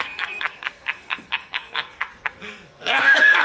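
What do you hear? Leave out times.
High-pitched giggling laughter: a squealing, wavering start.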